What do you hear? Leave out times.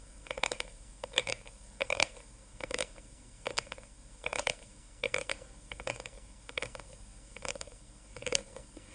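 Long acrylic fingernails tapping on a hard black sunglasses case.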